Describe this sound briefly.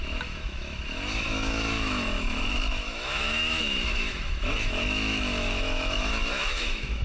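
Enduro dirt bike engine revving up and down over and over under load on a steep, rocky climb, with clatter from the bike and rocks.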